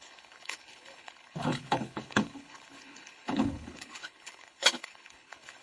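Handling noises of plastic jerry cans and a small metal kettle: two short clusters of knocks and rattles about one and a half and three and a half seconds in, then one sharp click about four and a half seconds in.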